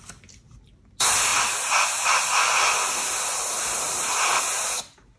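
Gravity-feed airbrush spraying paint along a post-it note mask: one steady hiss of about four seconds that starts sharply about a second in and cuts off near the end.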